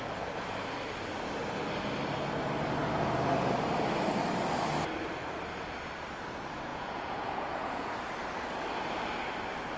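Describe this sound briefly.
Jet engines of an airliner landing, a steady rumble heard across the airfield.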